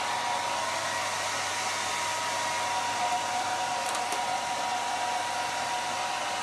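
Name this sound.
hair dryer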